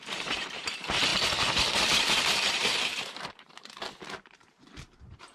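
Loose LEGO bricks poured out of a plastic bag, clattering onto a tabletop in a dense rattle that stops about three seconds in, followed by a few scattered clicks as pieces settle.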